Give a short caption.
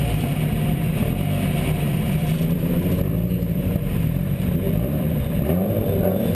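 GT2 race car's engine running at a steady low idle as the car rolls slowly.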